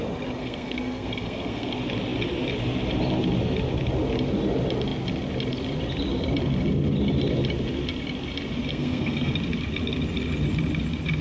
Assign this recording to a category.
Soundscapes > Nature